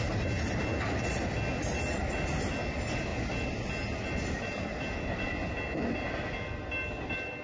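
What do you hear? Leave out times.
Freight train of trailers on flatcars rolling past with a steady rumble of wheels on rail.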